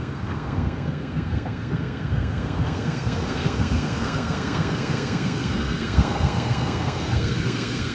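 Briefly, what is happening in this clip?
A train passing on the rail tracks.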